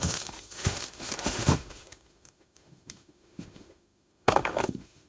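Empty cardboard card box being squashed and folded flat by hand: crinkling and rustling in dense bursts over the first two seconds, a few light taps, then another short crinkling burst near the end.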